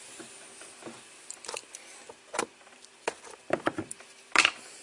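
Scattered clicks and knocks of tools and small parts being handled at a workbench, coming closer together in the second half, over a faint steady hum.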